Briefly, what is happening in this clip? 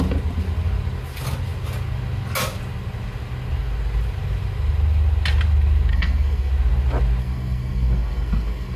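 Several short clinks and knocks of glass shot cups and metal espresso-press parts being set in place on the bases of two Flair manual espresso makers.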